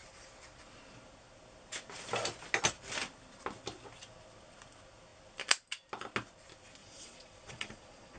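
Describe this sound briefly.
Paper and card being handled on a craft table: light rustling and scraping.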